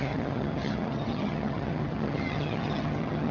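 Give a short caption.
A boat's engine rumbles steadily under constant wind and water noise while moving across the harbour.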